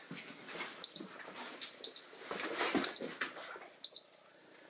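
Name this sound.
gas detector alarm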